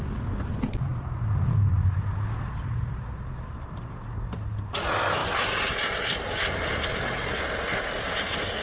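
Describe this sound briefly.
Rollback tow truck's bed hydraulics and winch at work loading a car onto the steel flatbed. A low engine rumble comes first.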